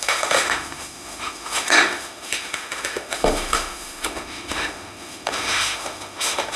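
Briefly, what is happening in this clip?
Cardboard product box being handled and opened by hand: scattered light taps, scrapes and card rustles as a flap is peeled back and the inner box slid out of its sleeve.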